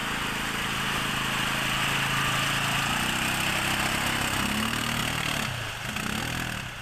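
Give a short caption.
Quad bike engine driving through a deep water-filled mud rut, with water and mud splashing.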